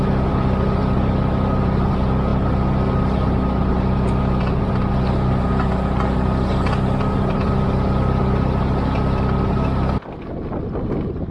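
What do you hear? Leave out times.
A boat's motor running steadily under way at an even pitch.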